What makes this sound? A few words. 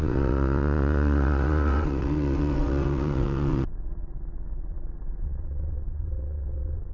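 motorcycle engine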